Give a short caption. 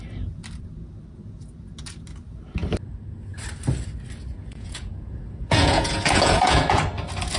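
Light clicks and rustles of hands working over a foil-lined baking tray.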